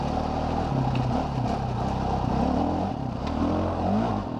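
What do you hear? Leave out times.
Dirt bike engine heard from the rider's position, running hard along a trail, its pitch rising and falling as the throttle is worked. It eases off briefly a few times.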